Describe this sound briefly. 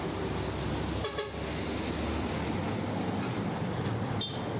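Heavy truck running.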